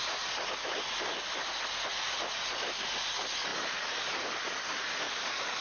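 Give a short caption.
Dyson Supersonic hair dryer blowing a steady rush of air into hair, the whoosh wavering slightly as it is moved across the head.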